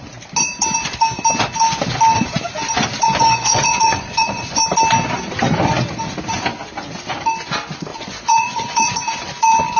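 Bells on livestock, such as sheep or goats, clinking irregularly many times as the animals move about, busiest near the end and cutting off abruptly.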